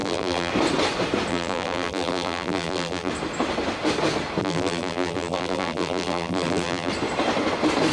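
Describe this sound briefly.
Long container freight train passing close by, its wagon wheels clicking over the rail joints in a steady, rapid clickety-clack over a continuous rumble of wheels on rail.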